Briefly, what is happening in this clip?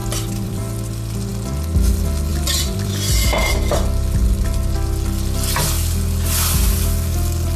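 Boiled dried peas and onion-tomato masala sizzling in a stainless steel pan while a wooden spoon stirs them, with repeated short scrapes and knocks of the spoon against the pan.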